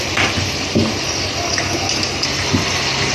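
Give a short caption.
A chicken keema pastry ring deep-frying in hot oil in a small karahi: a steady sizzle with a few sharp clicks.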